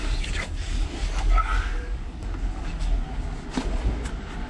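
Low outdoor rumble of wind and street traffic coming in through an open car door, with cloth rustling and a few sharp knocks as a towel-covered pet carrier is lifted off the back seat.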